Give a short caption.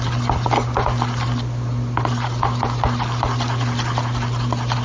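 A pen stirring paint into lotion in a container: irregular taps and clicks of the pen against the container, in short clusters, with soft wet mixing sounds between.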